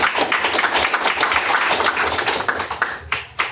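A small audience applauding with dense, overlapping claps, dying away just before the end.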